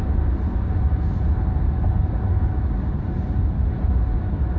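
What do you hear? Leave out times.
Car travelling at expressway speed: a steady low rumble of tyre and road noise.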